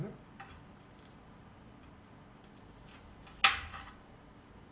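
Kitchen knife slicing green chili peppers on a plastic cutting board: a few soft, scattered taps of the blade on the board, and one sharp knock about three and a half seconds in.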